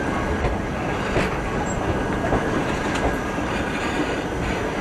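Indian Railways express train, the 17007 Secunderabad–Darbhanga Express, running along the track as it pulls away from a station: a steady rumble of coach wheels on the rails with a few faint clicks.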